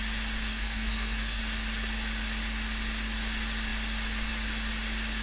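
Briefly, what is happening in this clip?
Hot-air rework station blowing on a laptop motherboard while a small divider resistor is lifted off with tweezers: a steady, even hiss of air with a low steady hum from the blower.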